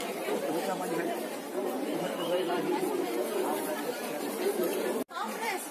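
Babble of many overlapping voices from market shoppers and stallholders, with no single voice standing out. It cuts off abruptly about five seconds in at an edit, after which a nearer voice is heard more clearly.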